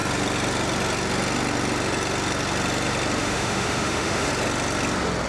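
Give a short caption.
Kohler V-twin engine on a riding mower starting at once and running.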